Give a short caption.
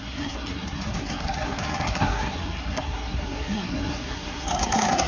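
Steady low rumble of a heritage passenger train at the platform, with faint voices in the background.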